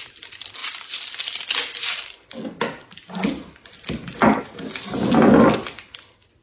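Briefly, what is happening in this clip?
Clear plastic wrapping crinkling and tearing in irregular bursts as it is cut with a small knife and peeled off a sword blade.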